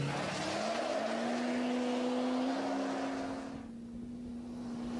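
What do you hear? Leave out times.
Chevy Silverado diesel pickup accelerating hard at full throttle off a drag-race launch.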